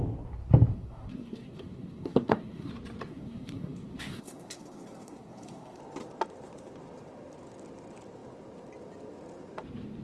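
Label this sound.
power saw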